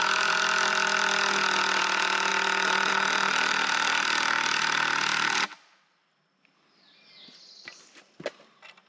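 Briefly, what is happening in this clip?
Cordless drill driving a screw through a wooden brace board.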